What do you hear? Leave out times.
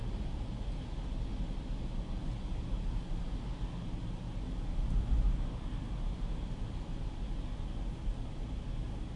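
Steady low rumble of a car's engine and tyres on a wet road, heard from inside the cabin.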